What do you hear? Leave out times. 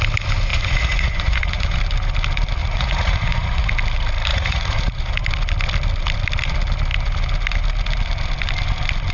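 Harley-Davidson motorcycle's V-twin engine running steadily at road speed, mixed with rush from wind and rain, and faint ticks of raindrops hitting the camera.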